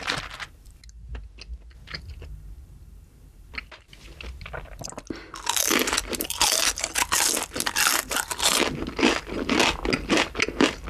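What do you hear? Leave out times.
Close-up chewing and crunching of fried battered chicken feet.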